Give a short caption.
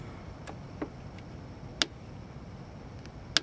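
Scattered sharp clicks and light clinks of a small pocket knife and its keyring as the blade works at wire insulation, over a steady low hiss.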